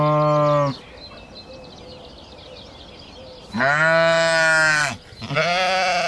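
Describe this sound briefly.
Sheep bleating: four loud, drawn-out bleats in two pairs.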